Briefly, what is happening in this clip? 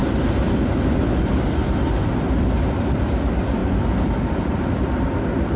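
Double-stack intermodal freight train rolling away at speed: a steady rumble of steel wheels on the rails that slowly fades as the train recedes.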